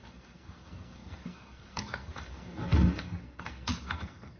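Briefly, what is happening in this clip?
Metal clicks and clinks of a wrench fitting onto and turning the rusty bar-cover nuts of an old Stihl chainsaw.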